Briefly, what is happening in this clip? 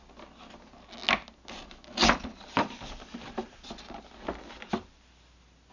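Packaging being handled: a few sharp knocks and scrapes of cardboard.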